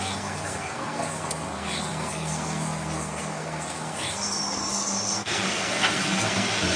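Outdoor background sound: faint high chirps over a low steady hum. About five seconds in it cuts abruptly to a different, indoor-sounding background with a few light ticks.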